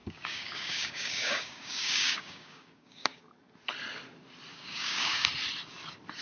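Handling noise from a laptop being picked up and moved around: uneven rubbing and rustling swells, with a couple of sharp clicks.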